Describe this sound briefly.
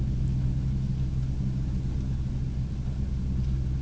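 Steady low droning hum, unchanging throughout.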